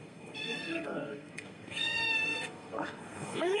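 Kittens meowing: a short high meow that falls in pitch about half a second in, a longer, steady high-pitched meow at about two seconds, and louder calls near the end. Hungry kittens begging for food.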